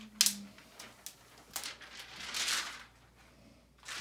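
Handling noises as a white cable is worked at the back of an iMac: a sharp click about half a second in, then light rustling.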